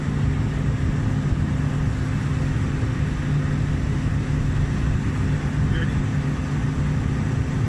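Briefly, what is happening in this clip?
An engine running steadily at a constant speed, a low, even drone with fixed tones that does not change.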